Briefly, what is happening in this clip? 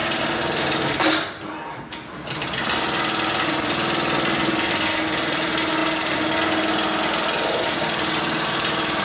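Hightex MLK600 automatic programmable bar-tacking machine sewing heavy webbing for ratchet straps, running steadily at speed as it stitches a box pattern.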